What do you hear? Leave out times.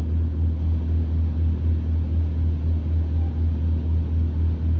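Wood chipper's engine running steadily at idle, a low rumble with an even, rapid throb.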